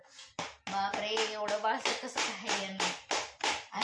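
A woman talking, with several sharp taps among her words.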